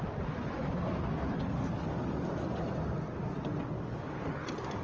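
Steady low rumble of wind and traffic on a handheld phone's microphone, with a few faint clicks from the phone being handled.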